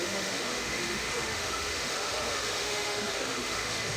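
A steady rushing noise of blown air, even and unbroken throughout.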